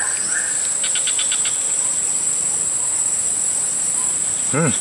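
Steady high-pitched drone of swamp insects, with a few short chirps near the start and a quick run of ticks about a second in. Near the end comes a short vocal sound from a person.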